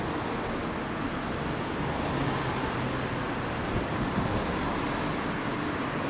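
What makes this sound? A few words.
motorcycle engine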